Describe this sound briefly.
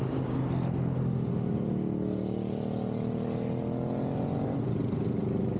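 A continuous stream of motorcycles riding past, many engines running together, their notes rising and falling as bikes go by.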